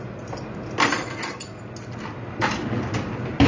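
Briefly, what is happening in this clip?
Metal cutlery clinking as a spoon is fetched.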